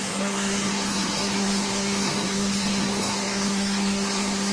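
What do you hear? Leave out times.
Automatic wet blasting machine running: a loud, steady motor hum under an even hiss of the water-and-abrasive blast.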